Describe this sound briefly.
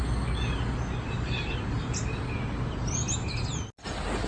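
Birds chirping in many short, scattered calls over a steady low background rumble.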